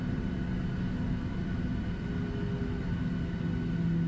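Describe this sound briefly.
Boeing 737-700's CFM56-7B jet engines running at taxi power, heard from inside the cabin as a steady drone. A low hum in it shifts slightly in pitch a few times, over a steadier higher whine.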